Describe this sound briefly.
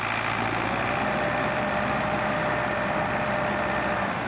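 Tractor diesel engines running steadily as a T-40 tractor tows an MTZ-82.1 tractor on a cable.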